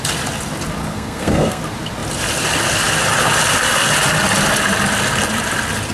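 Hot strike water pouring from a stainless steel brew kettle into a plastic cooler mash tun. The pour builds about two seconds in, after a soft thump, and eases off near the end.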